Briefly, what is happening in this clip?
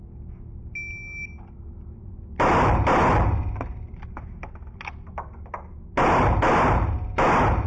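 CZ 75 Shadow pistol firing strings of shots during an IPSC stage on an indoor range; each report overloads the camera's audio and rings on in the hall's echo.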